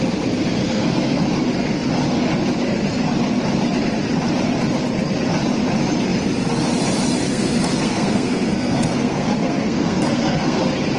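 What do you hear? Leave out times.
A diesel-hauled passenger train passing close at speed: the steady rumble and clatter of its wheels on the rails.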